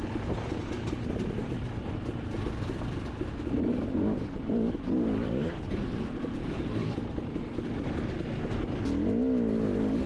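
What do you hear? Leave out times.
Dirt bike engine running through a trail ride, its pitch rising and falling as the throttle is worked, with a few sharp knocks.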